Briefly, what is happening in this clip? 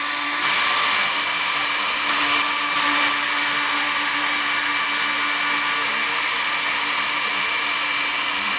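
Spindle of a home-built CNC router running steadily while its bit mills a pocket into a wooden board.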